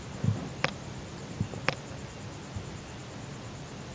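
Two small sharp clicks about a second apart, with a soft low knock just before the first: plastic beads and thread being handled on the work surface. A faint steady hiss lies underneath.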